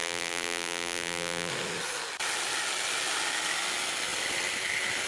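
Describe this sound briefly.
Electric jigsaw cutting into a wooden board in several separate cuts, its blade running with a steady rasp.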